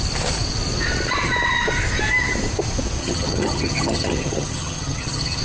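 Red junglefowl calling faintly: one call about half a second in, lasting about a second and a half, followed by scattered short rustles and knocks around three and a half seconds in. A steady high insect trill runs underneath.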